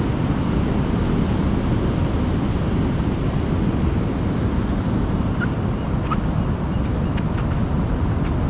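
Wind blowing on the microphone over the steady rush of ocean surf, a constant noise heaviest in the low end.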